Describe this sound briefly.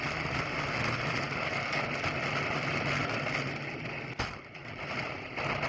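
Dirt-track speedway car's engine running steadily, heard from inside the cockpit.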